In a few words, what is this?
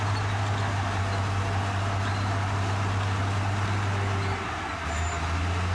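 bulldozer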